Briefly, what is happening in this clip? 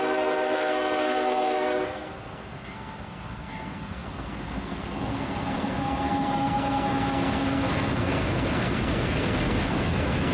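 CSX freight train's diesel locomotive sounding its multi-chime air horn in four blasts, long, long, shorter, long: the standard grade-crossing signal. After the last blast the rumble and wheel noise of the passing train grow steadily louder.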